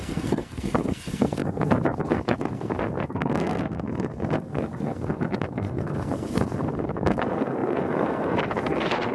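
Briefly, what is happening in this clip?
Wind buffeting the microphone: a steady, loud rushing noise with irregular gusty flutter throughout.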